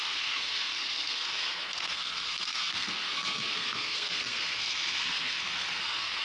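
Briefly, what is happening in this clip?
HO-scale model train running along the track, heard up close from a camera riding on it: a steady rushing noise of wheels and motor.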